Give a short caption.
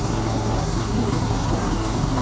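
Rima RS31G portable band sawmill running under power: its gas engine holds a steady speed while the sawhead is pushed through a log.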